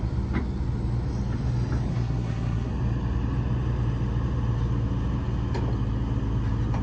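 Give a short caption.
Hitachi ZX130-5N excavator's diesel engine running steadily while the hydraulics work the boom and bucket digging sand. A few clanks and knocks from the bucket and linkage.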